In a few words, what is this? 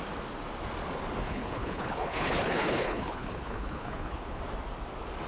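ocean waves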